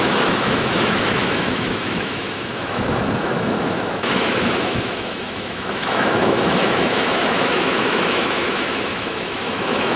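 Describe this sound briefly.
Sea surf washing on a shingle beach, with wind rumbling on the camcorder microphone; a steady, loud rush of noise that swells and eases.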